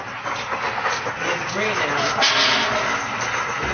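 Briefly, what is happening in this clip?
H2O Mop X5 steam mop hissing steadily as it puts out steam onto the floor tile, now heated up.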